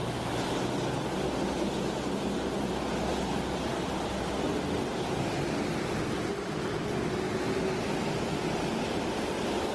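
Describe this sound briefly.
Istobal M'Start rollover car wash gantry running over a car: wet spinning brushes swishing and slapping against the body with a steady rumbling wash of noise.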